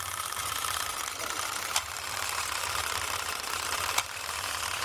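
Clockwork motor of a vintage wind-up donkey-and-rider toy running with a steady whirr, with a sharp click about two seconds in and again about four seconds in.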